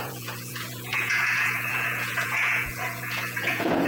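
Papers being handled at a meeting table: a sharp knock at the start and another near the end, with a stretch of soft rustling between them.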